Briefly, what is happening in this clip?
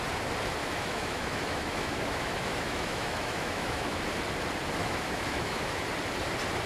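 Rushing creek water, a steady full rush.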